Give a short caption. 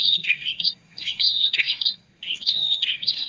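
Prenjak, small warbler-like songbirds, chattering noisily in a fast, almost unbroken stream of high, scratchy notes with a few brief pauses. It is the agitated 'ribut' calling used as a lure to excite other prenjak.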